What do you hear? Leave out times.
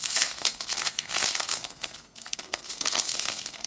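Foil wrapper of a Panini Adrenalyn XL trading card pack crinkling as it is handled and opened, in two spells of dense rustling.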